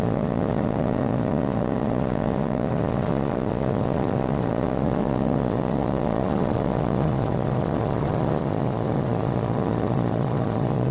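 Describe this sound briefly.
Cirrus SR22 Turbo's turbocharged six-cylinder engine and propeller heard from inside the cabin, a loud, steady drone at climb power just after takeoff.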